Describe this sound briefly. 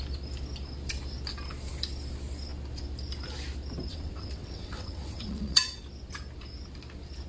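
Crickets chirping in a steady pulsing trill, over scattered light clinks of cutlery and plates.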